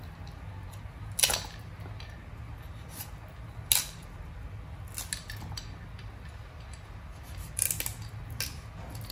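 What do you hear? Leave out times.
A cleaver slicing through green vegetable stalks on a wooden chopping board.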